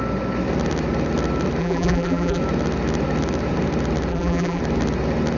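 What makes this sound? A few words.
backup alarm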